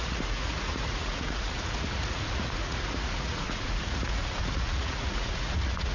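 Cold rain falling steadily, a constant hiss with scattered drops ticking close by.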